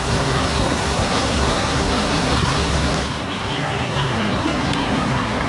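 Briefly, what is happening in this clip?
Outdoor garden ambience: small birds chirp in short calls scattered through it, over a steady low rumble and hiss.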